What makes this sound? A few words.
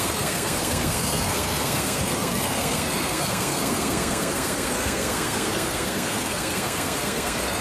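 waterfall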